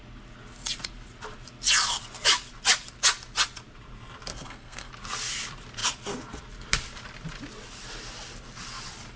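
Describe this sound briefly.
Masking plastic and masking tape being worked by hand.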